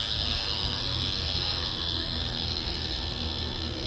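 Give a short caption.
Hope Pro 5 single-speed rear hub freewheeling as the wheel spins: its 108-point-of-engagement pawls make a fast, high buzz.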